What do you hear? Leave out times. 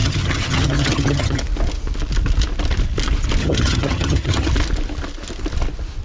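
Mountain bike riding fast down a rough dirt trail: knobby tyres rolling and crunching over roots and stones, with a constant irregular clatter of the bike's frame, chain and parts being shaken, over a steady low rumble.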